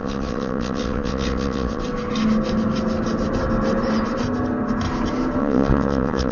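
Scraping with a razor blade in quick, repeated short strokes, over a steady background hum.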